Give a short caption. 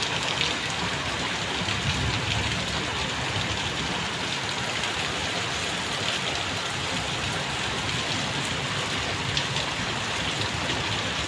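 Steady rain falling, with a few brief louder drips.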